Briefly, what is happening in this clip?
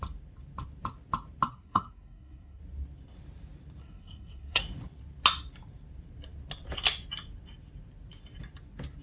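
Light metal clicks, taps and a few short clinks as a piston is fitted over a connecting rod's needle bearing and its wrist pin is pushed through.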